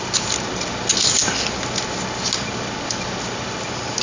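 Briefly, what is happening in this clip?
Scattered light clicks and taps of a plastic part being handled and pressed back into place inside an opened tablet computer, with a few sharper clicks at irregular intervals.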